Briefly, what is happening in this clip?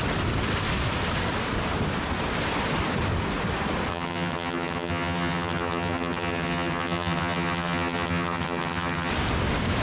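Whitewater rapids rushing and splashing around the bow of an inflatable raft running through them: a loud, steady rush of water.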